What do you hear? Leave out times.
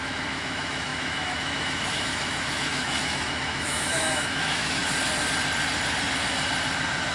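CSX diesel locomotives rolling slowly past at close range, their engines running steadily.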